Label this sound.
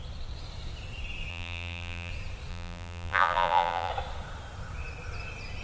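turkey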